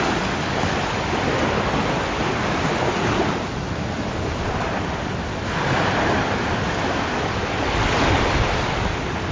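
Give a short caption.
Small waves breaking and washing up on a sandy beach.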